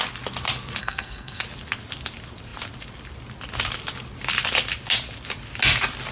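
Plastic comic-book sleeve crinkling and crackling as a bagged comic is handled, in scattered sharp crackles with the loudest about five and a half seconds in.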